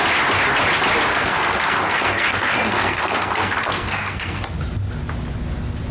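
Audience applauding: a room full of people clapping for about four and a half seconds before it dies away.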